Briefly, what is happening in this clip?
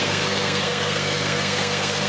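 Roasted peanut red-skin peeling machine running steadily: a low machine hum under a steady rushing noise as peeled peanuts pour from its chute into a stainless steel bin.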